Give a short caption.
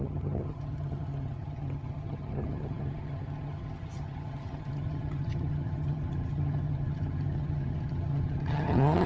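Audi A6 2.7 biturbo's twin-turbo V6 through a straight-through exhaust, heard at the tailpipes. It idles.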